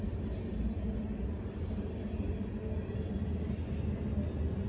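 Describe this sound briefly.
Freight train cars rolling past at trackside: a continuous rumble and clatter of steel wheels on the rails under a steady low hum.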